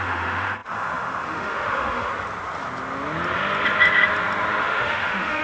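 MK6 VW GTI's turbocharged 2.0 TSI four-cylinder, fitted with a K04 turbo and a DriveSPM turbo-back exhaust, pulling hard at full throttle: the exhaust note rises in pitch in repeated sweeps that fall back between them as it shifts through the gears. A brief sharp sound about three and a half seconds in.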